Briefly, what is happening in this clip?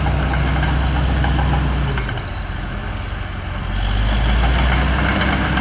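Caterpillar D4H bulldozer's diesel engine running steadily as the dozer pushes dirt.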